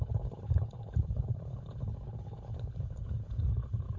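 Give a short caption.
Underwater ambience: a steady, low rumbling and gurgling of water with faint wavering tones higher up.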